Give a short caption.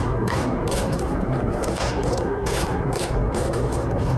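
Tarot cards being shuffled and drawn by hand.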